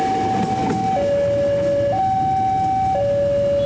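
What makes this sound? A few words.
level crossing alarm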